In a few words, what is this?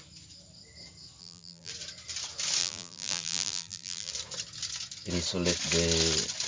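aluminium foil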